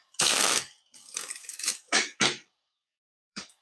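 Tarot cards being shuffled and handled by hand: a few short bursts of card noise, the loudest about half a second in.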